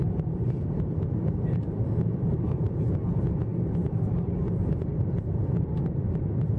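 Steady low drone inside the cabin of a Boeing 737-900ER in flight, the hum of its CFM56 turbofans mixed with airflow noise, heard from a seat over the wing.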